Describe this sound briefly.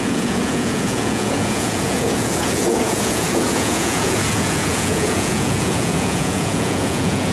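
Trains passing through a station: a diesel-hauled container freight's wagons rumble and clatter by on a far line while the LMS Princess Royal class steam locomotive No. 6201 Princess Elizabeth runs in with its coaches.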